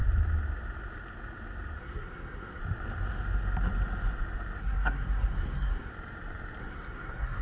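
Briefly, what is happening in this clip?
Underwater sound from a camera on creel gear: a steady drone throughout.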